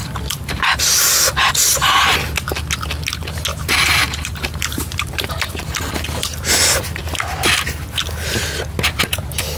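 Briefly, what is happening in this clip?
Close-up eating of fried catfish: chewing and lip-smacking with many quick wet clicks, and a few sharp breaths drawn through the mouth.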